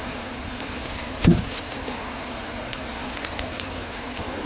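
Small metal jewellery findings being handled with pliers: a few faint clicks and clinks as a jump ring is closed on a lobster clasp and chain, with one soft thump about one and a half seconds in.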